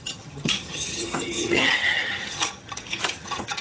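Aluminium stand of an Apple Cinema Display being worked off the display's hinge: metal clinking and knocking, with a scraping rub around the middle.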